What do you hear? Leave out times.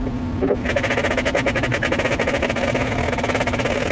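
Fingers rubbing a care cream into a football boot.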